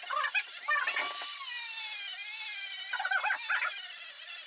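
Dremel rotary tool running at high speed, sanding the aluminium frame of a Barnett Commando crossbow. Its whine sags in pitch as it is pressed into the metal and then recovers, with rough grinding bursts where it bites, about half a second in, around one second, and again from three to four seconds.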